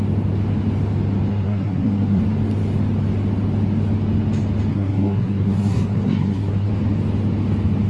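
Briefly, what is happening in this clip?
Steady low room hum at an even level, with a few faint, brief rustles or ticks, about four in all, scattered through it.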